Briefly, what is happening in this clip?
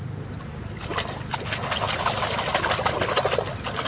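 Catfish thrashing in a wire-mesh fish basket sitting in shallow river water.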